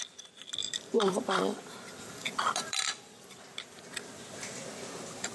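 Hard plastic parts clicking and clattering as they are handled and set down on a stone floor, with a cluster of sharp clicks about two and a half seconds in.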